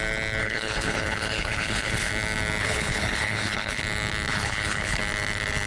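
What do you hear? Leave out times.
Motorcycle engine running at a steady cruising speed, with wind rushing over the microphone.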